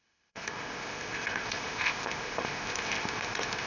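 Silent for the first half second, then faint outdoor ambience in a snowy forest: a steady soft hiss with scattered small clicks and ticks, two sharper ones about a second and a half and three and a half seconds in.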